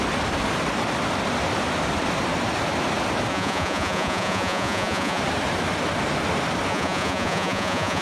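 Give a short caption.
A rocky river rushing over stones and small rapids: a steady, even roar of water that does not change.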